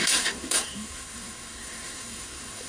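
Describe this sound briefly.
A dog barking repeatedly in short bursts, with a metal ladle clinking and scraping in a wok.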